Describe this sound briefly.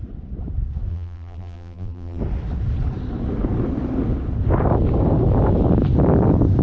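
Wind rushing over a helmet-mounted camera's microphone as the rider slides downhill on snow, mixed with edges scraping the packed snow.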